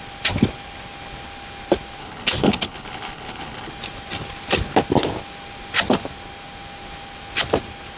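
A machete slicing a cucumber held in the hand: about eight short, sharp cuts at uneven intervals.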